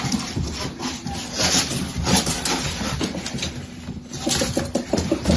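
Two cats scuffling at the foot of a door, pawing at a cord: a run of scratching, rubbing and light knocks against the door and floor, busiest near the end.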